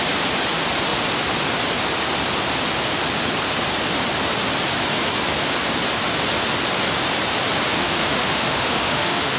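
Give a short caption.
Waterfall: a whitewater cascade of a mountain creek pouring over boulders, a loud steady rush of water.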